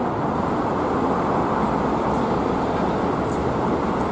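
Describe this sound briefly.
Steady road traffic noise: engines running and vehicles moving on a city street.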